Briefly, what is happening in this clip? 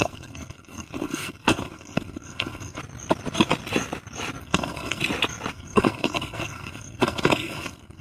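A short-handled hoe chopping and scraping into stony soil.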